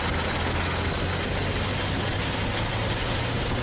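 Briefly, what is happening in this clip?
KamAZ dump truck's diesel engine running as the truck rolls along, under steady road and wind noise.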